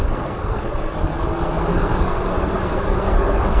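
Wind and tyre rumble from an e-bike being ridden on pavement, with a faint motor whine that rises slightly in pitch from about a second in.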